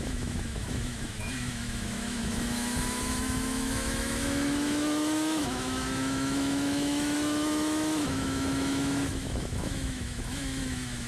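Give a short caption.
Radical SR3's motorcycle-derived engine heard from the open cockpit, revs climbing with quick upshifts.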